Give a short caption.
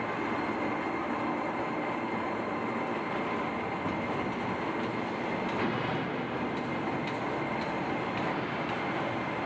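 Railway turntable turning under a locomotive: a steady mechanical running noise with a constant high whine, unchanging throughout.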